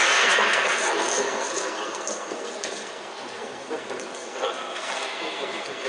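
A crowd of children and adults in a hall breaks into a sudden burst of cheering and clapping that fades over about three seconds into chatter.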